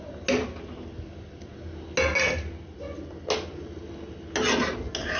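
A metal spoon stirring boiled eggs into simmering curry gravy in a metal kadhai. It knocks against the pan a few times, then scrapes around it for a longer stretch near the end.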